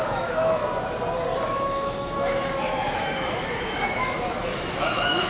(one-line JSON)
{"title": "Kansas State Fairgrounds, E 20th Ave, Hutchinson, KS, USA - Northeast Corner, Poultry Building", "date": "2017-09-09 16:08:00", "description": "A man and children admire fantail and frillback pigeons. Other poultry are heard in the background. Stereo mics (Audiotalaia-Primo ECM 172), recorded via Olympus LS-10.", "latitude": "38.08", "longitude": "-97.93", "altitude": "469", "timezone": "America/Chicago"}